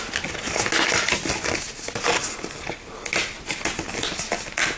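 Stiff, plasticky paper parts of a Foldscope kit crinkling and rustling as they are handled, with a few sharp crackles and snaps as pieces are flexed and pulled apart.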